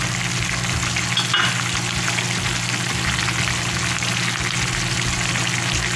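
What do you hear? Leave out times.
Pork binagoongan sauce bubbling and crackling steadily in a frying pan as it simmers, over a low steady hum.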